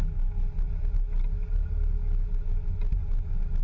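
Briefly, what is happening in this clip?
Land Rover Discovery 2 crawling over rocky off-road ground: a steady low engine rumble.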